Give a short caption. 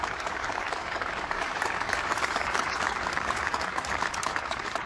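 Crowd applauding.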